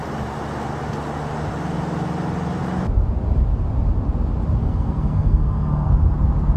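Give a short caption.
Mercedes E63 AMG's V8 engine running at speed, heard in short edited stretches that cut in and out abruptly.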